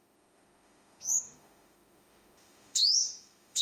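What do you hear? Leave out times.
Male sunbird (sogok ontong) singing in a cage.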